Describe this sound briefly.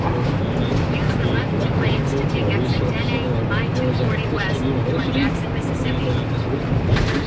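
Steady road and engine noise inside a car driving at highway speed, with a couple of brief louder swishes and faint, indistinct voices underneath.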